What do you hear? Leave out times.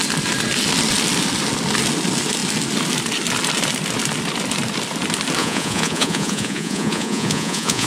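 Marinated rabbit pieces sizzling and crackling on a hot grill as they are laid on one by one, with crinkling from the plastic bag they are taken out of.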